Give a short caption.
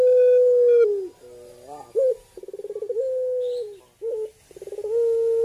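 Barbary dove (ringed turtle dove) cooing close by. Each call is a short note.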